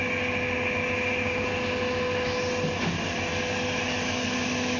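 Steady electric machine hum with several held tones over a hiss; one of the tones drops out about three seconds in.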